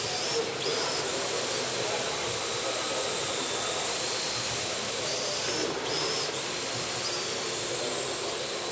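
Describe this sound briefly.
Parrot AR.Drone 2.0 quadcopter's four electric motors and propellers whirring steadily in flight, the pitch wavering slightly as it manoeuvres.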